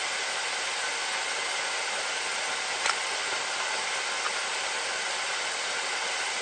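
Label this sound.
hiss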